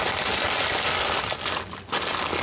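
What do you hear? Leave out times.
Tissue paper rustling and crinkling as a gift is unwrapped from a packed box.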